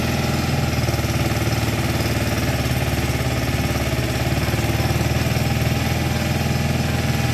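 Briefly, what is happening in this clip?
Engine of a small movable backhoe running steadily as its hydraulic boom digs and swings.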